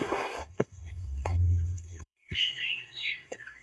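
Thick idli batter being stirred by hand in an aluminium pot, a brief wet squelch, then a low hum. After a short break, small birds chirp several times in quick, sweeping notes.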